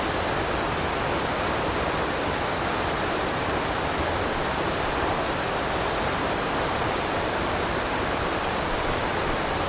Garrison, NY, USA - 5 feet away from a waterfall
Natural white noise. 5 feet away from a waterfall.